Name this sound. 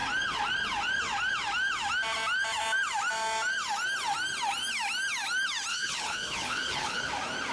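siren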